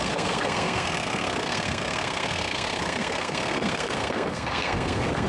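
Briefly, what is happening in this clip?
Steady wind on the microphone and water rushing past the hull of a Volvo Ocean 65 racing yacht under sail.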